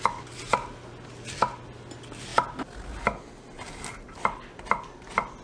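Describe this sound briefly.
Chef's knife chopping vegetables on a wooden cutting board.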